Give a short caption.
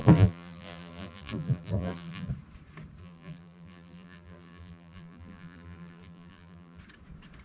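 Small metal clicks and knocks of hand work at the fuel filter housing of a 7.3 IDI diesel with the engine off, as the air-bleed Schrader valve is worked out.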